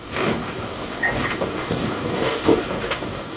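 Room handling noises: a few brief knocks and rustles, the clearest about one second and two and a half seconds in, as paper sheets are handled.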